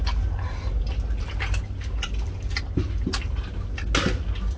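People eating a meal: irregular small clicks and taps of eating and handling food, slightly louder about three and a half seconds in, over a low steady hum.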